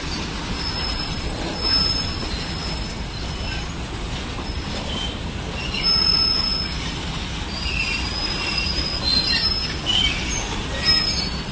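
Freight train's covered goods wagons rolling past: a steady rumble of steel wheels on rail, with a high wheel squeal that comes and goes, strongest about one and a half seconds in, around five and a half seconds in and again near the end.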